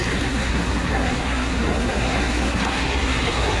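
A steady low rumble with a faint steady hum, like a vehicle engine running nearby.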